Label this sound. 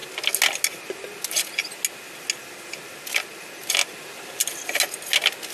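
cordless drill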